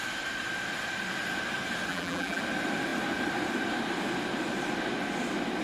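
Linear-motor subway train pulling out of the station, its rumble growing louder as it gathers speed, with a steady high tone over it that fades near the end.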